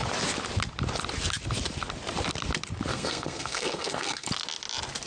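A small axe chops into a dead branch, with a sharp strike about half a second in and more knocks after it. The branch is then wrenched loose and dragged through dry leaves and twigs, crackling and rustling.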